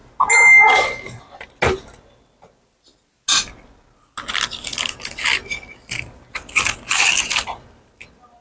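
Crinkly plastic snack wrappers rustling and crackling as they are handled and pulled at, in short bursts, with a sharp click about two seconds in.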